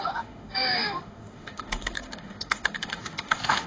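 Typing on a computer keyboard: a rapid, irregular run of key clicks that starts about one and a half seconds in, after a short spoken reply.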